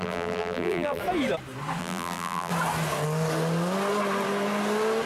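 Rally car engine running at high revs on a special stage, its pitch dipping sharply about one and a half seconds in, then climbing back and holding before falling again near the end.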